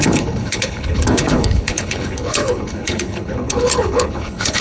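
Irregular sharp clicks and knocks, with faint cooing calls between them.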